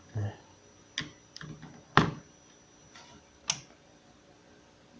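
Small plastic cable connector being handled on a desktop motherboard: a handful of short, sharp clicks and taps, the loudest about two seconds in.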